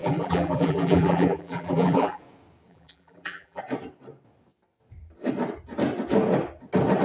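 Hand file rasping on wood in quick back-and-forth strokes, widening a cut-out in wooden trim for a metal electrical box. The filing breaks off a little past two seconds in, with a few scattered scrapes and a brief pause, then resumes steadily about five seconds in.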